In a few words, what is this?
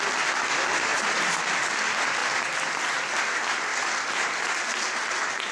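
audience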